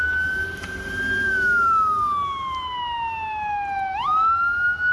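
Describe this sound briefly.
Seattle Fire Department Medic One ambulance pulling away, its engine and traffic noise swelling and fading.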